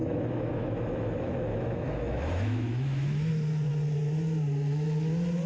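FPV racing quadcopter's electric motors spinning up: over a steady noise, a hum rises in pitch about two seconds in, then holds steady, creeping slightly higher near the end.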